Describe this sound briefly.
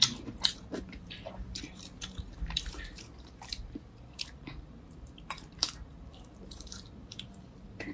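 Close-up eating sounds.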